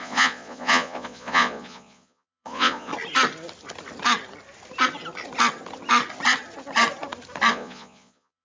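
Goose honking over and over, one loud honk about every half second. The run breaks off twice into dead silence for about half a second, as an edited-in sound clip restarts.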